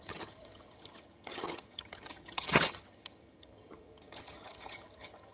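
Plastic wrapping crinkling in short, irregular rustles as jewellery pieces are handled, with one louder sharp crackle about three seconds in.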